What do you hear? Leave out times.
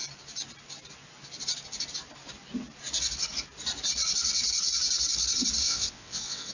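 Stampin' Blends alcohol marker tip scratching back and forth across cardstock as a small area is coloured in.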